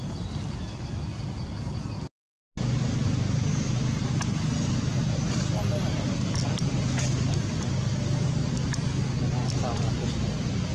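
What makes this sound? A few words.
background noise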